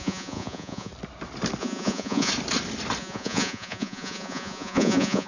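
Scattered rustles, scuffs and small knocks from handling gear and moving about on straw and snow, with one louder scraping burst about four and a half seconds in.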